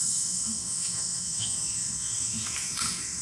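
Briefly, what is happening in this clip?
Insects calling outdoors in a steady, high-pitched drone.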